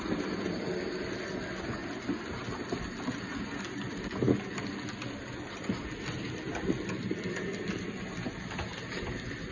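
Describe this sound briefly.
Model MH4 steam locomotive hauling a mixed train along layout track: a steady running sound from the small electric motor and the wheels on the rails, with scattered light clicks.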